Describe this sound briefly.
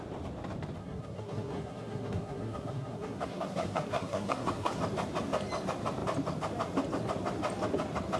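Ravenglass and Eskdale Railway's 15-inch-gauge steam train running, heard from one of its open carriages.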